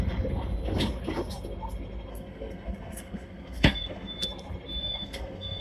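Inside a Hong Kong tram standing at a stop: a low rumble with scattered clicks and knocks, a sharp clack about three and a half seconds in, then four short high-pitched beeps over the next two seconds.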